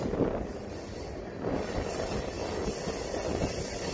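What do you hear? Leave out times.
Freight cars of a long manifest train rolling past on a curve: a steady rumble and rattle of wheels on rail.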